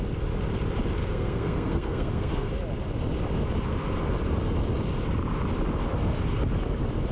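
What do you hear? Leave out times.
Wind rushing over the microphone of a moving motorcycle, with the engine running underneath at cruising speed.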